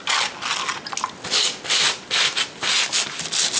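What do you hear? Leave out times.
A damp cloth rag rubbing hard over a woven rush chair seat and its wooden frame, wiping off dust and suspected mildew with a vinegar-and-water solution.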